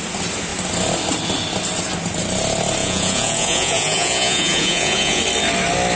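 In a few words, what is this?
motorcycle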